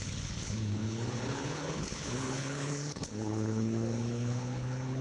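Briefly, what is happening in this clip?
Rally car accelerating hard toward and past the listener, its engine note climbing and dropping back several times as it shifts up through the gears, with a couple of sharp cracks.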